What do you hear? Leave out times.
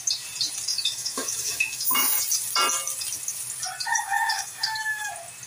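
Metal tongs clicking and scraping against an aluminium wok while frying saba banana slices are turned, with a faint sizzle of the frying oil.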